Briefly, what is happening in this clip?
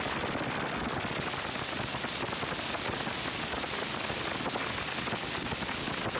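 Volkswagen TDI Pumpe-Düse diesel engine idling.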